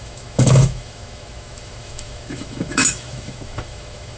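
A dull thump and clatter about half a second in, then a few light clicks and a sharper clink around three seconds in: tools, wire and small parts being handled on a workbench.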